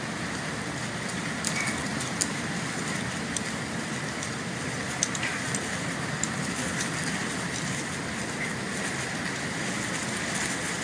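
Boxer puppies scuffling and wrestling in grass: faint rustling with scattered small clicks and taps.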